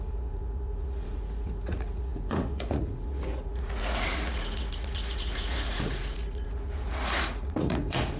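Plastic cereal dispenser's flip lid clicking open, then dry cereal poured from it into a bowl for about two seconds. Near the end the lid is snapped shut with two sharp clicks, the loudest sounds here.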